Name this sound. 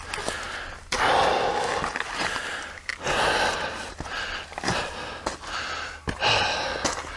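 breathing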